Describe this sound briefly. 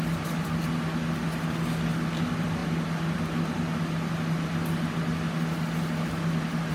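A steady low hum, like a machine or appliance running, over a constant background hiss, with a few faint light ticks.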